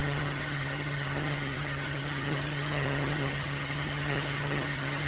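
Motorboat engine running at a steady pitch while the boat is under way, a constant drone with the rush of air and water around it.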